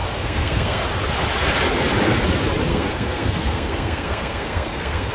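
Surf washing onto a sandy beach, with wind buffeting the microphone; the hiss of a wave swells up about two seconds in and then eases.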